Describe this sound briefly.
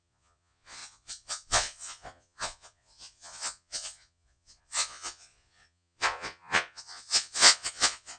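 Clear plastic shrink-wrap being torn and peeled off a small cardboard box by hand: scattered crackles and tearing sounds.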